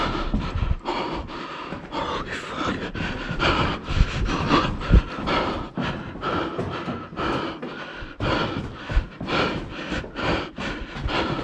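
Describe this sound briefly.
A person panting hard, breathing fast and noisily in quick repeated breaths, with a few low thuds of movement.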